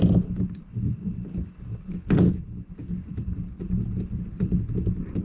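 Hand screwdriver driving a screw through a fitting into a plastic kayak deck: irregular low scraping with small clicks as the screw is turned, and one sharp knock about two seconds in.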